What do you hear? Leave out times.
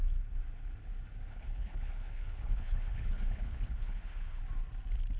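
BMW E30 318is four-cylinder engine revving up and down repeatedly as the car is driven hard through the course, over a steady low rumble.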